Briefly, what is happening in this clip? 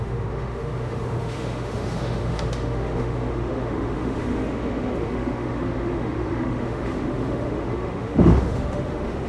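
Steady low rumble and hum inside a Haruka limited-express train carriage.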